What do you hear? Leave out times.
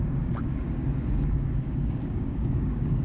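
Steady low rumble of road and engine noise inside a moving car.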